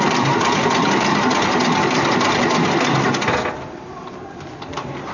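Heavy-duty 204-102 MD decorative-stitch sewing machine stitching leather and upholstery material, with a steady run of needle strokes over a motor whine. It stops about three seconds in and starts up again near the end.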